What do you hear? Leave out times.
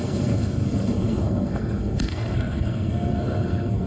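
Handheld Roman candle firing its shots one after another.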